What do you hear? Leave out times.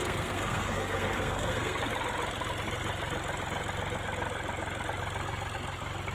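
Kubota M5000 tractor's diesel engine running steadily in the background, growing fainter.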